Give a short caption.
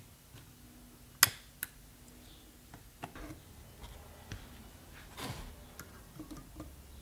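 Scattered small metallic clicks and ticks of fine tweezers and stiff component leads being bent and wrapped around turret-board posts.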